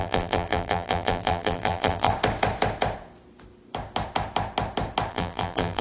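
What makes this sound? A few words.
syringe tapping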